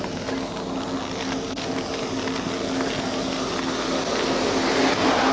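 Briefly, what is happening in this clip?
Roadside outdoor noise.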